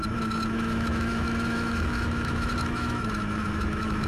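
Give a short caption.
Rally car engine at high revs, heard from inside the cabin. The revs climb in fifth gear.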